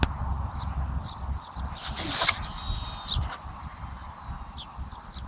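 A long casting rod swished through a cast, a single rising whoosh about two seconds in, followed by a brief thin high whine as line runs out. Wind rumbles on the microphone throughout, with scattered faint bird chirps.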